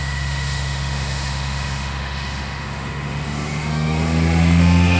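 Turboprop engine and propeller of an Air Tractor crop-spraying plane running on the strip: a steady high whine over a low propeller drone. About three seconds in, the pitch rises and it grows louder as power comes up.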